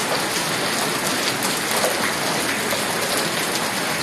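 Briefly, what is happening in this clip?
Steady rain falling: an even hiss of drops that does not let up, with scattered sharper drop ticks.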